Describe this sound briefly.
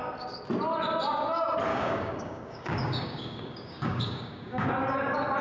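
Basketball game sounds in an echoing gym: a ball bouncing on the hardwood as players dribble, sneakers squeaking in short high glides, and players' voices calling out.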